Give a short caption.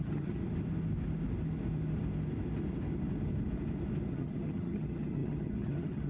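Cabin noise of a Boeing 737-800 taxiing: a steady rumble and drone from its CFM56-7B jet engines at taxi power.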